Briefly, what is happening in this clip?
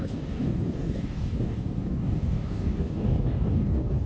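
Wind buffeting the camcorder microphone.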